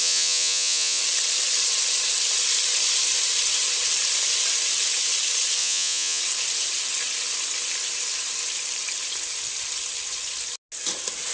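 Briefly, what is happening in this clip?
Boiled beef pieces sizzling in hot oil with sautéed garlic and onion in a stainless steel pot.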